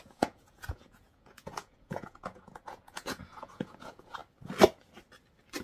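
Small cardboard box being opened by hand: a run of irregular scrapes, clicks and crinkles from cardboard flaps and paper, with the sharpest snap about four seconds in.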